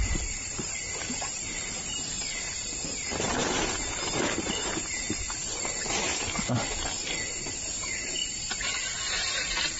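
Steady high-pitched chorus of night insects, with leaves rustling and a few soft knocks and steps as someone pushes through undergrowth; the loudest rustle comes about three and a half seconds in.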